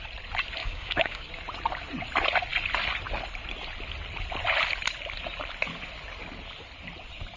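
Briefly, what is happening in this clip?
Thick, watery mud squelching and sloshing in irregular short splashes as a person wades through it and gropes in it with his hands.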